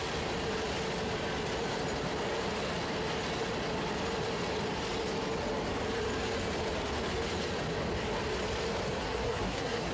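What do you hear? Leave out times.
Union Pacific freight cars, boxcars and covered hoppers, rolling steadily past on steel rails with a continuous rumble and wheel noise. A steady high note sounds over it throughout.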